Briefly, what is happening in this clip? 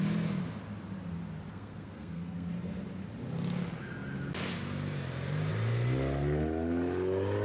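Modified cars accelerating away one after another, engines revving.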